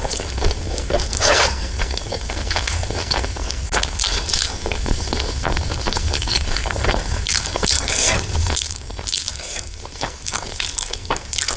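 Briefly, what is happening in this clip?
Close-miked eating: a person biting and chewing gobi paratha scooped with potato curry, with many short, irregular crunches and clicks of the mouth.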